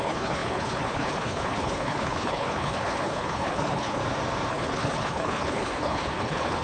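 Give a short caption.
Table tennis rally.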